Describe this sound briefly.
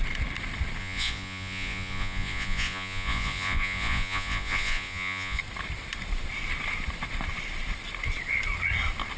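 Mountain bike ridden fast over a dirt singletrack: wind rumbling on the microphone, with many short rattles and knocks from the bike over the rough trail.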